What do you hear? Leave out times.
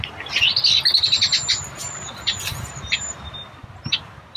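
Birds chirping and singing: many short, high whistled calls.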